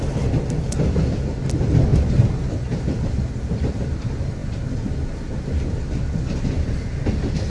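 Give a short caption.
Rusich articulated metro train running along the track, heard from inside the car: a steady low rumble of wheels and car body with irregular knocks from the rails.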